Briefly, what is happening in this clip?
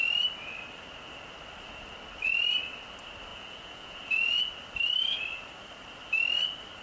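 Frogs calling in a marsh: about a dozen short, rising whistled calls, spaced irregularly and sometimes in quick pairs, over a steady high-pitched chorus of more distant frogs.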